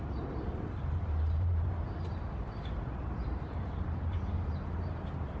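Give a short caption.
Outdoor background sound.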